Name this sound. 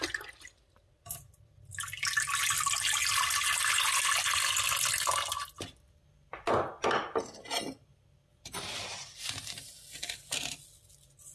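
pouring water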